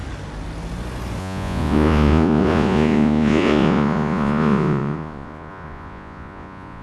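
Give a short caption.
Several supercars accelerating away one after another. The first revs up hard.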